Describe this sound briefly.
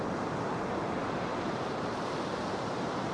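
Black Sea surf breaking on the shore.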